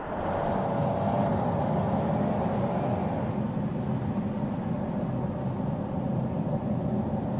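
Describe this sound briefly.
Audi Q3 compact SUV driving along a road.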